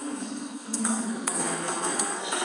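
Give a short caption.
Table tennis rally.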